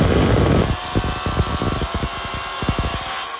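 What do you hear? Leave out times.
Wet tile saw with a 7-inch porcelain blade cutting through a porcelain tile, a really loud steady grinding over a high motor whine.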